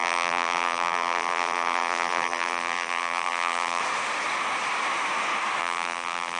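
CFM56 turbofan engines of a Boeing 737-800 running steadily at taxi power, a continuous jet rush as the airliner rolls along the taxiway.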